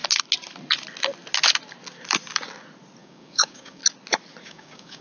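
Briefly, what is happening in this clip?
Crunchy chewing of dried mealworm snacks (Larvettes).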